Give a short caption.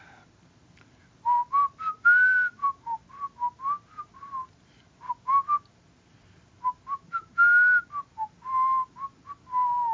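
A man whistles a short tune in two phrases of brief notes that step up and down in pitch.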